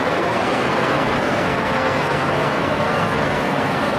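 Steady noise of a passing road vehicle and traffic, with a low engine hum.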